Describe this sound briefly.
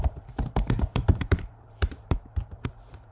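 Typing on a computer keyboard: irregular runs of key presses.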